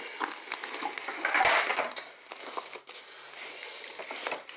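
Fabric of a tactical backpack rustling and crinkling as it is handled, with one louder burst of rustling about one and a half seconds in.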